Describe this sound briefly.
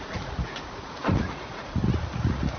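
Wind buffeting a phone microphone in gusty low rumbles.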